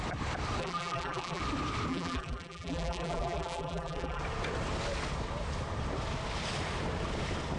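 Strong wind buffeting the microphone over water splashing and rushing along the hull of a moving boat on choppy salt water. The noise drops briefly about two and a half seconds in, then runs on as before.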